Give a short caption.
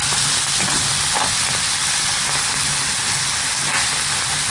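Hydrous borax sizzling and crackling in a metal pan on the fire as its water cooks off.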